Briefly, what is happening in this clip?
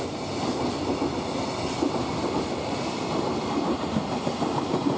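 Long JR Freight container train rolling past, the wheels of its flat wagons clattering steadily over the rail joints over a continuous rumble.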